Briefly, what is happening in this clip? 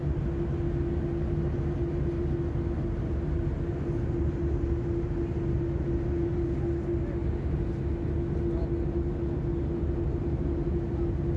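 Steady drone of a ship's engines heard from the stern deck while under way, a low rumble with one constant hum that does not change.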